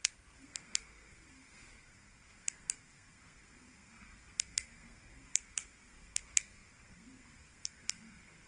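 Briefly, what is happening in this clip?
Buttons on a Baofeng UV-5R handheld radio's keypad being pressed while a frequency is keyed in: about three dozen short, sharp clicks at an uneven pace, mostly in quick pairs.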